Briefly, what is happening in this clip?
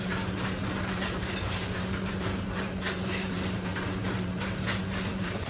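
Wooden handloom clacking in use.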